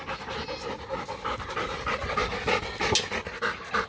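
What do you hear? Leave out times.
A large shepherd-type dog panting quickly and steadily close by, breathing hard after play.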